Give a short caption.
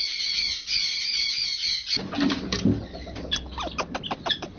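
Caged pet parrots calling.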